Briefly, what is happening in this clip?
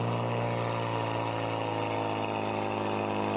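Portable fire pump's engine running hard while pumping water through the hoses.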